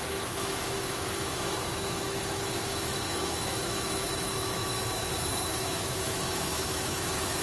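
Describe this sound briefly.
Union Pacific diesel-electric locomotives hauling a freight train, approaching and passing.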